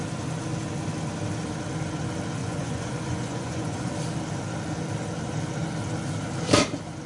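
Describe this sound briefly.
Steady whirring motor hum, with a pan of beef stew simmering under it. Three short sharp clicks break in.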